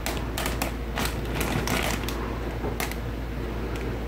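Small clear plastic parts bag crinkling in the hands, a run of faint, irregular crackles.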